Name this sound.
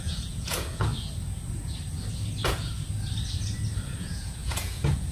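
burpees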